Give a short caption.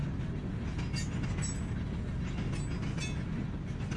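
Freight cars rolling slowly past on yard track: a steady low rumble of steel wheels on rail with scattered clicks and a few brief faint squeals.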